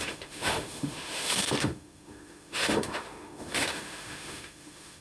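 A handful of short knocks and scrapes from cookware being handled and moved on a tabletop, including a frying pan and portable butane gas stove being lifted and slid aside; the loudest knock comes a little under two seconds in.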